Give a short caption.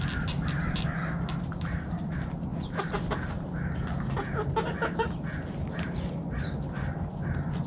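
A flock of backyard hens clucking in their coop: many short, repeated calls with scattered sharp clicks, over a steady low hum.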